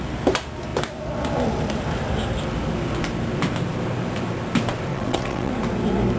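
A house cat's low, steady growl, building over the last couple of seconds: an angry cat guarding a green bean. Scattered sharp clicks and knocks come through the first half.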